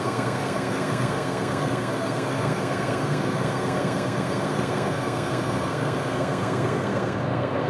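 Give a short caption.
LeBlond 12" heavy-duty lathe taking a steady facing cut on a cast iron flange with a carbide tool. It is an interrupted cut: the tool strikes the out-of-round, band-sawn blank at each turn.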